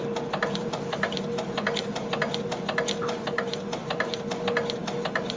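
Leica RM2125 rotary microtome being cranked by its hand wheel: rapid, uneven clicking and ticking from the feed mechanism and the blade shaving the paraffin block, over a steady low hum. This is the trimming stage at 10-micrometre steps, facing off the wax to expose the embedded tissue.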